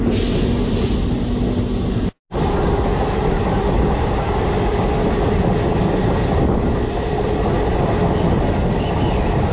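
Diesel multiple unit passenger train running at speed, heard from its open doorway: a steady rumble of wheels on the track with a steady hum. A high hiss rides over it for about two seconds near the start, and the sound cuts out abruptly for a split second about two and a half seconds in.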